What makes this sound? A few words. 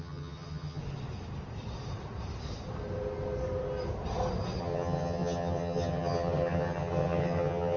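train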